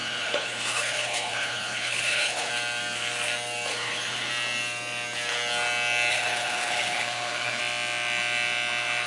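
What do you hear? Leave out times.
Corded electric hair clippers with a size 3 guard buzzing steadily as they are run up through a boy's hair, with short clicks now and then.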